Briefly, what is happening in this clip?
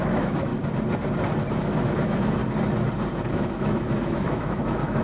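MAN 16.370 HOCL coach on the move, heard from inside the passenger cabin: a steady mix of engine and road noise.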